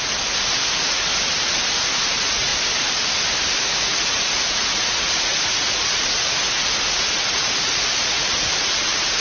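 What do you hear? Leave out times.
Steady hiss, strongest in the treble, with no other sound: the noise floor of a recording microphone with nobody speaking.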